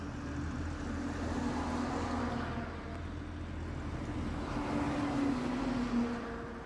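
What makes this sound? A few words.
truck engine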